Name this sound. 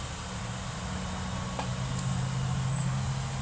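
engine idle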